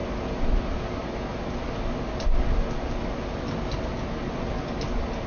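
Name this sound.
computer mouse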